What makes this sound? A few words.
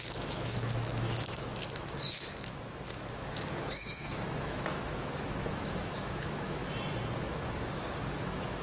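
bird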